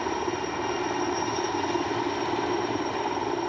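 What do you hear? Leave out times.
Sikorsky Skycrane heavy-lift helicopter hovering: a steady, loud drone of rotor and twin turbine engines, with a thin high whine over it.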